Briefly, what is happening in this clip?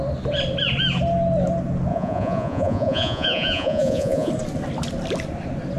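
Wild birds calling: a steady run of short, low notes.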